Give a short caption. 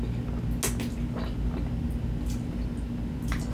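Close-miked chewing of chicken fettuccine alfredo and garlic bread, with scattered wet mouth clicks over a steady low hum.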